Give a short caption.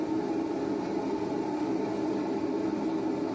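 Homemade three-burner propane forge running, a loud, steady rush of burning gas from its venturi burners.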